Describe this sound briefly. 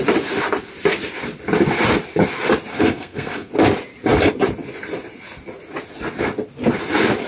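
Rustling and handling as a cardboard cake box is worked into a thin white carry bag.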